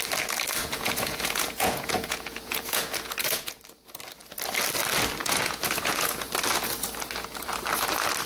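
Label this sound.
plastic bag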